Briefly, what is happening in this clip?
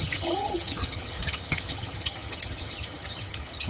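Farm animals calling.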